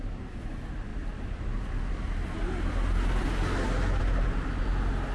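A motor vehicle passing close by in street traffic, its engine rumble and tyre noise swelling to a peak about four seconds in and then easing off.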